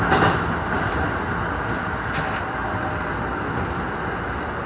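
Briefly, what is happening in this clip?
Keikyu 1000-series electric train running along the line, heard from inside the front car: a steady rumble of wheels on rails.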